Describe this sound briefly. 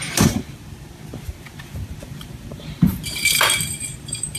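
Kittens playing with a small toy ball on a hard floor: a string of sharp knocks and clatters as it is batted about.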